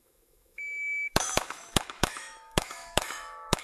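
A shot timer beeps about a second in, then a KelTec CP33 .22 LR pistol fires a rapid string of about seven shots over two and a half seconds, steel targets ringing with the hits. The ringing of the plates hangs on after the last shot.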